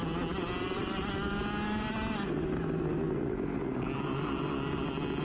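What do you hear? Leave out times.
Racing kart engine revving hard.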